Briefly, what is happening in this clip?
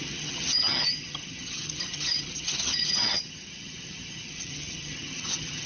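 New steel timing sprockets clinking and ringing briefly as they are handled and set down, several times, over a steady background rush.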